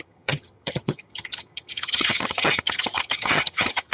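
Foil trading-card pack wrapper handled and torn open by hand: a few separate sharp crackles in the first two seconds, then dense crinkling and tearing through the second half.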